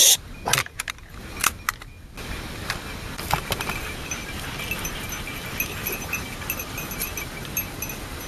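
A few loud sharp cracks in the first two seconds, then the faint, continuous jingling of bells worn by running hunting dogs over steady outdoor noise.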